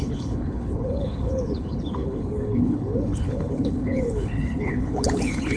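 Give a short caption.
Mute swan dabbling for seeds in shallow water, its bill splashing and sifting at the surface, over a steady low wash of water. Other birds call in the background.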